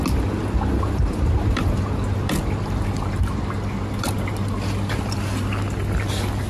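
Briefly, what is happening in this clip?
Water dripping and trickling into a test barrel around an outboard motor's leg, with a steady low hum and a few scattered sharp clicks. No engine is running.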